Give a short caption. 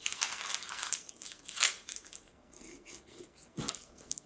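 Plastic cling film and parchment paper crinkling and rustling in uneven bursts as they are handled and peeled back from a loaf cake.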